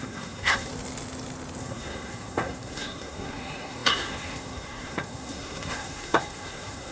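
Cheese-topped smashed burger patties sizzling steadily on a hot griddle. A handful of short, sharp taps and scrapes of a metal spatula on the cooking surface come through as the patties are stacked into doubles.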